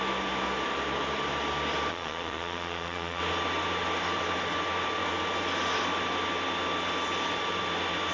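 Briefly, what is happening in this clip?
Jet aircraft engines running steadily nearby: a loud hiss with a high turbine whine.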